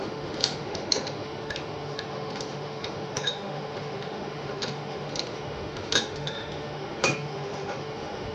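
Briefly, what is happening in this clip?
Ice cubes being spooned from a glass bowl and dropped into drinking glasses: irregular sharp clinks of ice and a metal spoon against glass.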